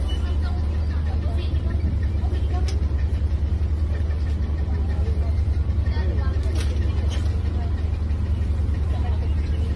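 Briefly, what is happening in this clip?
Passenger ferry's engines running underway, a loud, steady low drone that holds unchanged.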